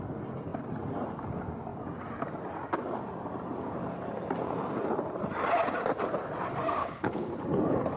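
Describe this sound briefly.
Skateboard wheels rolling on concrete.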